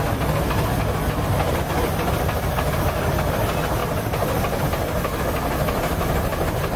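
Keck-Gonnerman steam traction engine driving past close by, giving a steady hiss of steam over a rapid, even clatter of its running gear.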